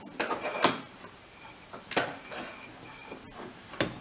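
Hands working a flexible hose into a plastic pump housing: a few sharp plastic clicks and knocks, about a second in, at about two seconds and near the end, with light scraping and rustling between.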